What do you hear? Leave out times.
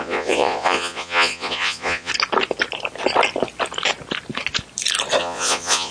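Close-miked eating of spicy fried noodles and luncheon meat: wet chewing with many mouth clicks and smacks.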